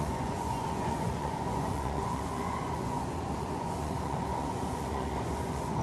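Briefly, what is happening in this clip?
Siemens C651 metro train running along the track between stations: steady wheel-on-rail running noise with a steady high tone over it, and a few light clicks.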